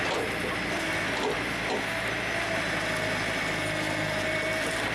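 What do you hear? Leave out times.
John Deere 110 backhoe's diesel engine running steadily while the backhoe digs out a tree stump, with a steady whine over the engine note. The digging works a newly installed bucket curl cylinder.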